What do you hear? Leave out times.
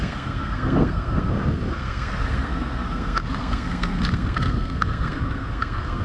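Wind buffeting the microphone on a fast downhill bicycle ride: a loud, continuous rushing, with a steady thin whine running underneath.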